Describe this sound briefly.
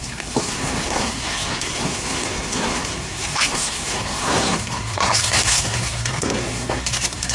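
African elephant feeding in the rain: leaves and branches rustling and snapping irregularly.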